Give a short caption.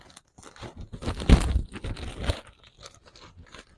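A parcel's packaging being torn open and crinkled by hand.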